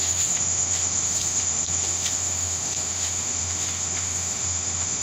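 Crickets chirring in a steady, unbroken high trill, with faint scattered ticks and a low hum underneath.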